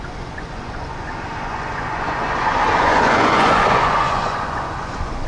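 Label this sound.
passing car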